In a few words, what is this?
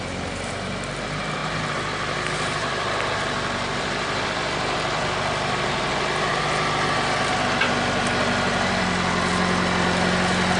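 SUV engine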